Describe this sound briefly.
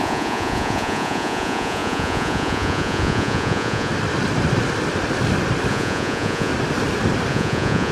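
Steady rushing of water over a river weir.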